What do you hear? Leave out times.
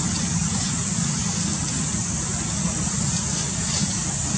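Steady outdoor background noise: a constant high hiss over a low rumble, with a few faint ticks.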